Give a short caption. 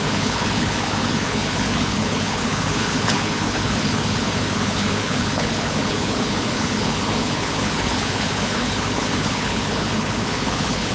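A motorcycle passes on the street.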